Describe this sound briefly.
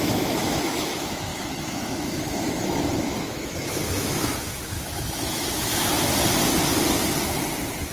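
Small sea waves breaking and washing up a sandy beach.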